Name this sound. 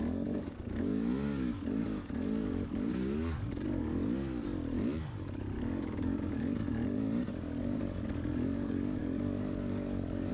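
dirt bike engine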